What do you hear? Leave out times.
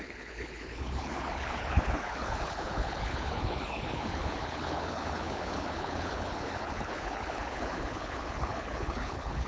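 River water rushing over a shallow rocky riffle: a steady, even rush.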